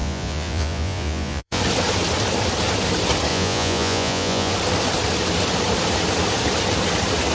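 River water rushing and splashing over rocks at close range in a steady, loud rush. The sound breaks off for an instant about one and a half seconds in, then comes back slightly louder.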